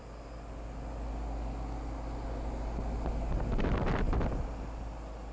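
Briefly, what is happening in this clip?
Goodman heat pump outdoor unit with a Copeland scroll compressor, running in cooling mode: a steady hum of the compressor and condenser fan.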